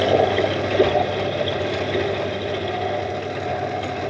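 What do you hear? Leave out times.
Pillar drill running with an end mill cutting a Woodruff key slot into a metal shaft held in a cross-slide vise.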